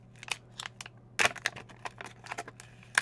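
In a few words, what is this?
foil pouch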